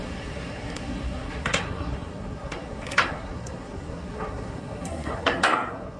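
Kato 25-ton truck crane running with a steady low engine rumble, while its steel jib fittings clank sharply several times as they are handled, the loudest knocks about one and a half, three and five and a half seconds in.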